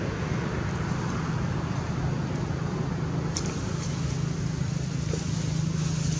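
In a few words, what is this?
vehicle engine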